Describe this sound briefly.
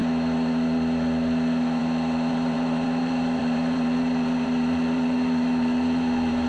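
Small propeller aircraft's piston engine and propeller droning in flight, holding one constant pitch at steady power.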